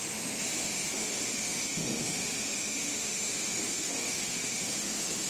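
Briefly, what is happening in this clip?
Ground fountain firework spraying jets of sparks with a steady, loud hissing rush.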